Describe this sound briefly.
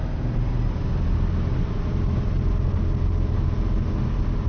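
A car driving on a wet road, heard from inside the cabin: a steady engine and tyre noise that swells and eases a little with speed.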